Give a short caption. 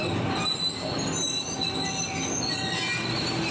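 John Deere 568 round baler running, a loud continuous mechanical clatter overlaid with many shifting, high-pitched metallic squeals and screeches.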